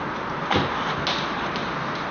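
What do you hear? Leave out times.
A thin sheet of rolled dough being laid on a floured wooden board and unfolded by hand: soft rubbing of dough and hands on the wood, with several light taps.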